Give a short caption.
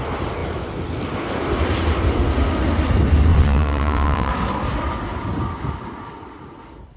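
Fixed-wing aircraft engines passing close by, swelling to a peak and fading with a falling whine.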